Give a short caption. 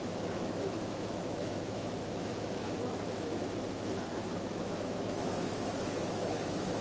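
Steady crowd noise of a large audience in an indoor arena hall, a continuous even hubbub with no single event standing out.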